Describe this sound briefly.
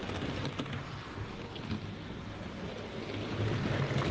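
OO gauge model steam locomotive's motor and wheels running along the track over a plywood baseboard.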